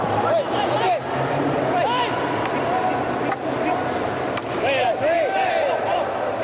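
Field-level sound of a field hockey match in play: players' short shouts and calls come again and again over a steady stadium hum. Two sharp clacks about three and a half and four and a half seconds in are the sound of a hockey stick striking the ball.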